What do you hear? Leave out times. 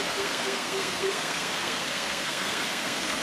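Jungle stream running over rocks and small cascades.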